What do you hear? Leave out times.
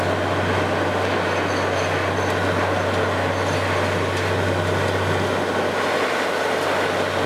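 Truck-mounted borewell drilling rig drilling, with its air compressor blowing rock dust and cuttings out of the hole.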